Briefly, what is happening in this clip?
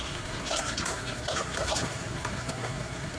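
Aquarium filter running: a steady low hum under trickling water.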